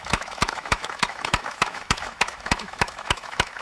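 A small group of people applauding, the separate hand claps standing out from one another.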